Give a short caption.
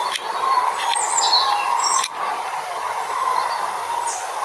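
A large flock of migrating common cranes calling overhead, their many calls overlapping into a continuous chorus.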